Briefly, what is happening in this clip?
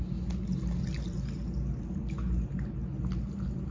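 A person chewing a mouthful of spaghetti with meat sauce, with scattered small wet mouth clicks.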